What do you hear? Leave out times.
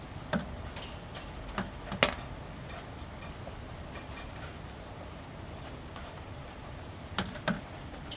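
Light steady rain with scattered drips ticking on wet corrugated plastic panels: a handful of sharp taps at uneven intervals.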